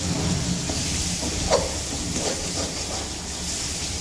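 Spice masala of ground onion, chilli and garlic paste with powdered spices frying in mustard oil in a steel kadai: a low steady sizzle, with a spatula stirring the paste and scraping the pan a few times.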